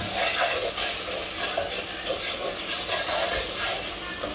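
Wooden spoon stirring and scraping through chopped garlic and onion sautéing in hot oil in a pan, with a light sizzle underneath and one sharper scrape about three seconds in.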